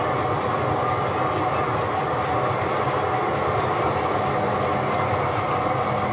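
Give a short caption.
A batch of kettle corn cooking in a large kettle as it is stirred with a long paddle: a loud, steady, dense noise of popping and sizzling corn.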